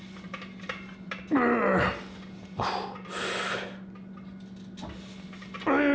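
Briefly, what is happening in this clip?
A man grunting with effort on each rep of a heavy lat pulldown.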